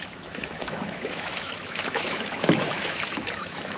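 Light splashing and lapping of calm water from kayak paddling, with one brief louder knock about two and a half seconds in.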